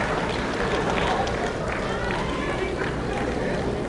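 Indistinct voices of spectators talking in the stands, a low crowd murmur with no single clear speaker.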